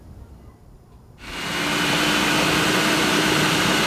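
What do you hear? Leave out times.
A few light clinks of glass and utensils.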